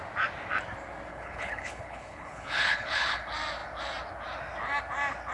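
Birds calling in quick runs of short, harsh calls, about three a second: at the start, again around the middle, and near the end.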